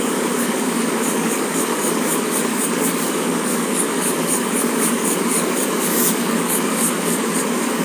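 Pencil sketching on paper: a run of short scratchy strokes, a few a second, with one longer stroke about six seconds in. Under them runs a steady background hum and hiss.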